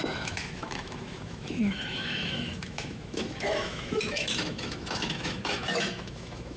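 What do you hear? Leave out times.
Coins clinking and a series of metallic clicks and knocks from a soda vending machine being worked.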